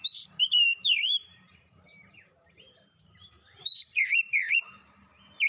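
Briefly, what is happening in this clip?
Oriental magpie-robin (kacer) singing.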